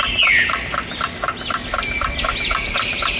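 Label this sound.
clock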